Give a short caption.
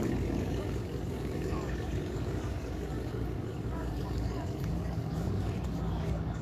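Car engines running at a drag strip, a steady low rumble with people talking in the background.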